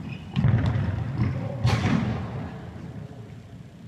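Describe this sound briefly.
Football being kicked and thudding about an indoor sports hall, with players' footsteps and a few brief high squeaks, all echoing in the big room.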